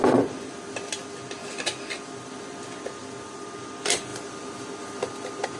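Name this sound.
transformer core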